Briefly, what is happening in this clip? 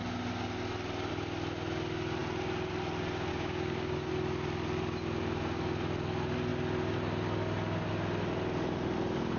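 Small tractor engine pulling a barrel train of children, running steadily at a low, even speed.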